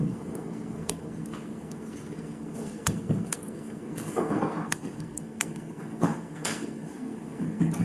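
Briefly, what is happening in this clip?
Scattered sharp clicks and taps of a Vivo V25e smartphone's parts being handled and worked apart by hand during a teardown.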